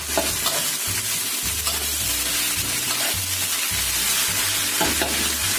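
Mashed tofu and vermicelli sizzling steadily in hot oil in a wok, with a metal spatula scraping and knocking against the wok as the mixture is stirred; a few sharper scrapes come near the start and about four and a half seconds in.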